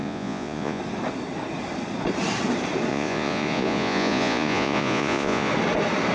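Replica Pacific Electric "Red Car" streetcar approaching and rolling past. Its wheels run on the rails, growing louder as it comes, with a few sharp clicks from the wheels on the track, the loudest about a third of the way in.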